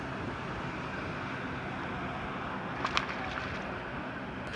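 Steady wind and water noise with distant motorboats running on the lake, and a brief sharp knock about three seconds in and another near the end.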